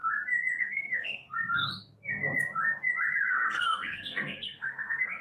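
White-rumped shama (murai batu) singing: a run of varied whistled phrases, broken by a short pause about one and a half seconds in.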